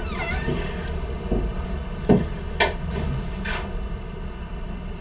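Low steady hum with a short creak about half a second in, then a few soft knocks and clicks, the loudest about two and a half seconds in, consistent with a door being handled.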